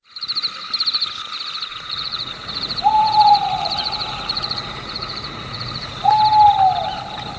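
An owl hooting twice, about three seconds apart, each hoot a single call that falls in pitch, over steady high-pitched insect chirping.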